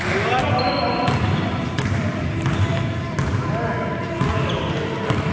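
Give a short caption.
Basketball game sound in a gym: a ball bouncing repeatedly on a hardwood court, with sneakers squeaking and players' voices calling out on the court.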